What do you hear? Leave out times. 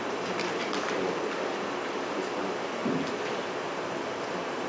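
Indistinct murmur of people talking in a large room over a steady background hum.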